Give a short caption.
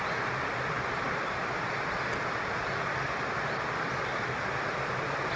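Steady, even rushing of flowing stream water.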